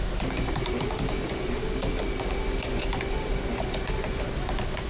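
Computer keyboard being typed on: quiet, irregular key clicks a few to the second as a search phrase is entered, over a faint steady hum.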